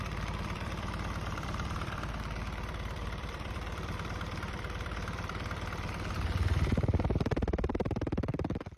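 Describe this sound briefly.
Isuzu 4HF1 4.3-litre four-cylinder diesel truck engine, out of the truck with its 5-speed gearbox attached, starting at once and running steadily.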